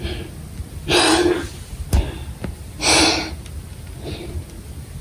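A woman breathing hard and out of breath after about twenty minutes of a full-body workout: two heavy, breathy exhalations about a second and a half and two and a half seconds in, with fainter breaths between, and one small click in the middle.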